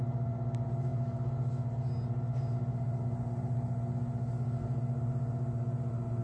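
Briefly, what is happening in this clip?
Electric rack-railway railcar running downhill, heard from the driver's cab.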